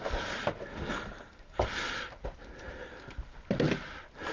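A man breathing audibly in a few long breaths, with faint taps of movement and a sharp knock about three-quarters of the way through, which is the loudest sound.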